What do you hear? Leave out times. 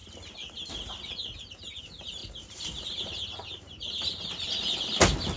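Many chicks peeping at once in a continuous high chorus.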